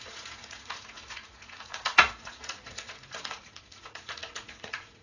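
Crinkling and rustling of a sealed package being handled, with scattered small clicks and one sharper snap about two seconds in.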